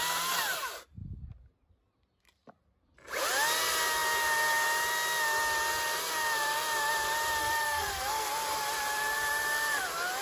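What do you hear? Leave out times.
Makita DUC405Z 36 V cordless chainsaw cutting into a tree stump: a steady electric whine, its pitch dipping briefly as the chain bites into the wood.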